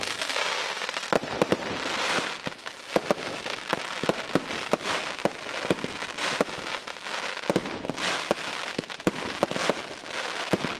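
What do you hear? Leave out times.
Professional fireworks display: a continuous barrage of aerial shells and rising stars firing and bursting, with many rapid sharp bangs and pops overlapping, starting abruptly at the outset.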